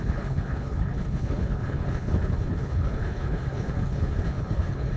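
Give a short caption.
Steady engine and road noise of a car cruising at highway speed, heard from inside the car: an even low rumble.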